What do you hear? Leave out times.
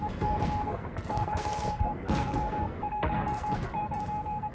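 Scattered gunfire, single shots and short bursts, over a steady on-off beeping tone in uneven dots and dashes like a Morse code telegraph signal.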